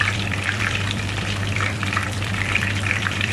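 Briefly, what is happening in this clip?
A whole boiled chicken frying in a pan of hot oil: a steady crackle and sizzle of bubbling oil with many fine pops.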